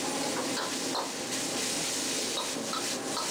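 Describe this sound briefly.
Food stir-frying in a wok over a high-flame restaurant wok burner: loud, steady sizzling, with the metal ladle scraping and clicking against the wok again and again.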